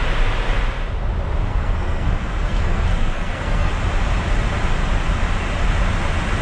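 Steady cockpit noise of an Airbus A350 in cruise: an even rush of air with a deep rumble underneath. The higher hiss drops a little about half a second in.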